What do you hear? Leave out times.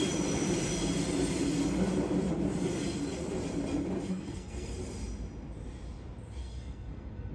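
A Sydney Trains Waratah double-deck electric train passes.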